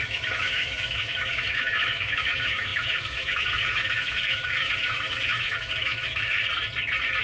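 Battered chicken pieces sizzling and crackling in hot deep-frying oil in a wok during the second fry, a steady, dense crackle as they are lifted out with a wire spider strainer.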